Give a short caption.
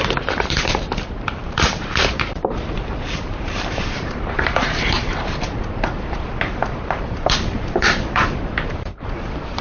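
Plastic seasoning sachets crinkling as they are handled, torn open and squeezed to shake out the powder.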